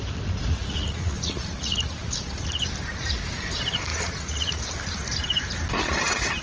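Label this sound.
pot lid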